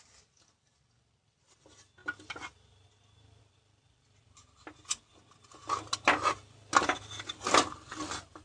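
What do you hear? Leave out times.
Hard plastic clicks, knocks and rattles as a cordless-drill battery pack's plastic housing and cover are handled and fitted together on a workbench. The sounds come irregularly, with two spells of denser rattling.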